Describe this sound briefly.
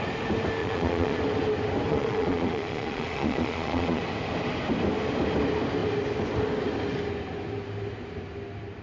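A Nankai Koya Line electric train going past at the platform.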